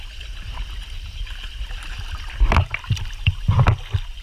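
Water lapping and sloshing against a camera held at the waterline, with a steady low rumble, then a few sharp splashes in the second half.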